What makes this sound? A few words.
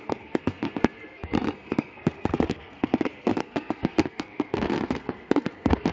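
fireworks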